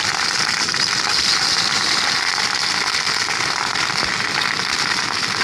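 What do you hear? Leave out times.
Food sizzling in a metal pan over a wood campfire, a dense hiss full of fine crackles.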